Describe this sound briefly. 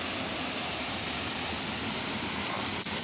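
Steady rushing of a waterfall, an even hiss of falling water, with a few short sharp clicks.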